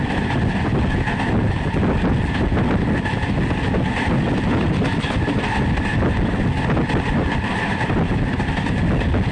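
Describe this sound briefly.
Indian Railways passenger train running at speed, heard from inside a coach: a steady, loud noise of the wheels running on the rails.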